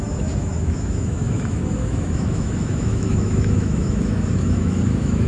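Crickets chirring steadily as one constant high tone, over a steady low outdoor rumble.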